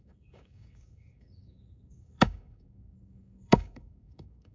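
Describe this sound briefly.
Steel tomahawk blade forged from a wrench chopping into a wooden stump: about a dozen sharp, separate strikes at irregular intervals, some in quick runs of two or three.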